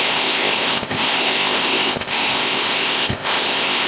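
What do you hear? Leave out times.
Automated ultrasonic welding machine running steadily as it seals milk cartons.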